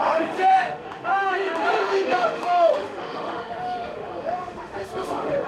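Several men's voices calling out and talking over one another at a football pitch. A single sharp knock comes near the end.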